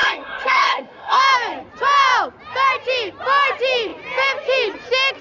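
High school cheerleading squad shouting a sideline cheer in unison: a rhythmic chant of loud, drawn-out shouted syllables, a little under two a second.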